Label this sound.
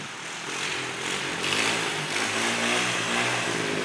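ATV engine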